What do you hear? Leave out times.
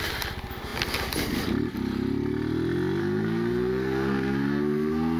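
Brixton Rayburn 125 motorcycle's single-cylinder engine pulling away and accelerating through the gears. Its pitch climbs and drops back at each shift.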